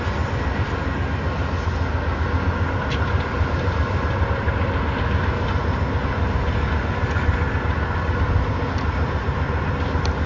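Two Amtrak GE Genesis diesel locomotives working as the passenger train moves slowly, a steady low diesel rumble with no let-up.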